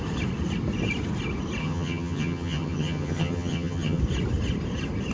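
Steady low rush of wind and choppy water around a small boat, with short high chirps repeating about three times a second.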